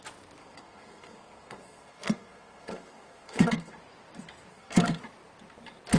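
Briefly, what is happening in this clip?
DLE-30 single-cylinder two-stroke gasoline engine being hand-flipped by its propeller to start it.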